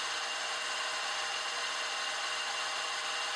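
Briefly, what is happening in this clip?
Scattered light clicks and taps as a drill bit is fitted into the chuck of a small milling machine.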